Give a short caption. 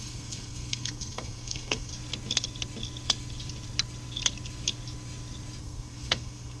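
Scattered metal clicks and taps of a pipe wrench working on an old valve and galvanized pipe fittings.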